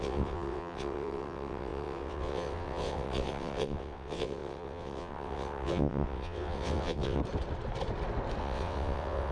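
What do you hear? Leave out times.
Techlife L5 electric scooter riding over a bumpy dirt trail: a faint motor whine drifting in pitch with speed, over tyre rumble and wind on the microphone.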